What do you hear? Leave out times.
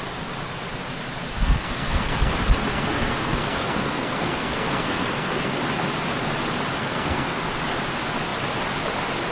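Small waterfall pouring steadily, a constant rush of falling water.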